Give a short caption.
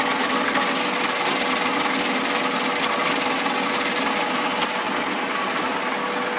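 Foliant Gemini C400A automatic laminator running, feeding sheets through: a steady mechanical whir with a constant hum.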